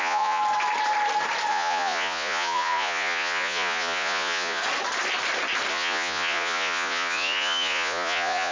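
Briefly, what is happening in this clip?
Audience applauding steadily and continuously, with a few cheering calls over the clapping.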